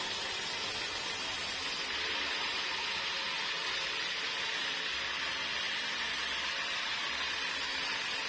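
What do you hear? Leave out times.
Homemade band sawmill running, its blade cutting lengthwise through a jackfruit log.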